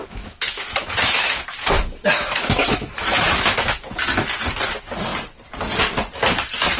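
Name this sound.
rotten wood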